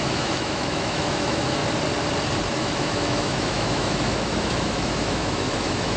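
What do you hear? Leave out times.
Diesel engines of a line of large modern tractors running as the tractors drive past one after another, a steady loud engine sound with the engine notes rising and falling as each one passes.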